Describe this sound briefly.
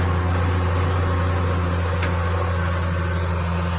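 Case IH Puma 140 tractor engine running steadily under load while pulling a disc harrow, with a deep, even hum that slowly fades a little.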